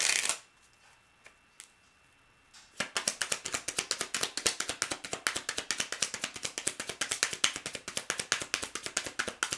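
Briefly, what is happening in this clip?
A deck of tarot cards being shuffled by hand.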